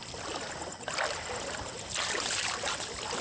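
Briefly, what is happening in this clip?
Shallow water sloshing and splashing as people wade through it and a fishing net is pulled in, with uneven swells that grow louder later on.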